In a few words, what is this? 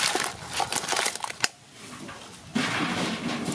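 pouring water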